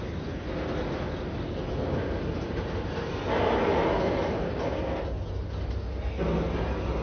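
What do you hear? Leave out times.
Autorack freight cars rolling slowly past, a steady rumble of steel wheels on rail.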